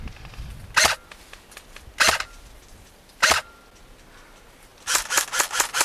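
Airsoft Dragunov SVD marksman rifle firing single shots, four cracks about a second and a quarter apart. Near the end comes a rapid full-auto burst from an airsoft rifle, about seven shots a second.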